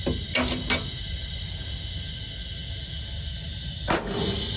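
Sharp metallic clinks of a combination wrench working a bottle jack's release as the jack is let down slowly: three in the first second and one more a little after four seconds, over a steady low rumble.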